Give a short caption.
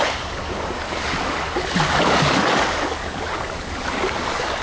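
Sea waves breaking on a sandy shore.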